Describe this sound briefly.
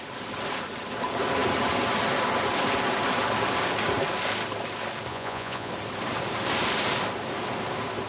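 Sea surf washing onto a shingle beach: a steady hiss that swells and falls.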